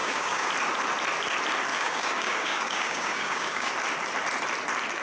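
Audience applauding: steady clapping from many people, dying away near the end.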